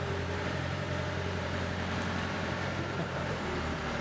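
Skid-steer loader engine running steadily at a low hum, its note shifting slightly near the end.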